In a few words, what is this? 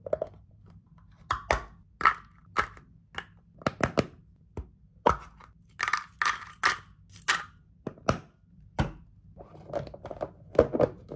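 lunch box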